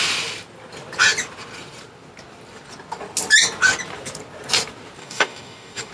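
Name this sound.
parrot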